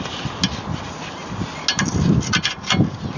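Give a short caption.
Scattered sharp clicks and taps of hand tools and metal parts while an auxiliary belt is worked over the pulleys and tensioner.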